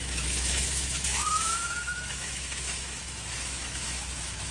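Steady low rumble of vehicles, with a single short police siren chirp about a second in that rises quickly and then holds briefly.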